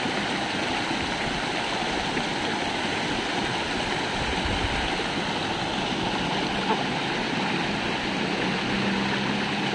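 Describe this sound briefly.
A shallow rocky mountain stream rushing over boulders and a small waterfall: a steady, even rush of water.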